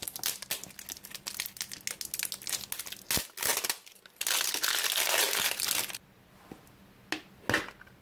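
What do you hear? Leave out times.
Small plastic toy slime containers being handled and unwrapped.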